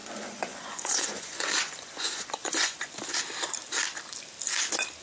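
A person biting into and chewing a grilled wild leek close to the mouth, with irregular soft crunches and wet mouth clicks, a few sharper crunches standing out.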